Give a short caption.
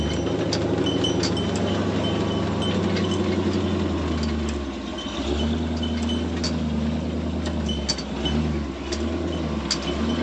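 Off-road tow truck's engine running at crawling speed, its pitch and load rising and falling.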